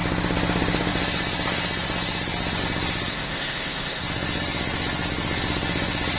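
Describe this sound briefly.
Stationary single-cylinder diesel engine driving a circular saw bench, its blade ripping wadang wood planks into rafter strips. The engine drone runs steadily while the high cutting noise of the blade comes and eases a few times as each pass starts and ends.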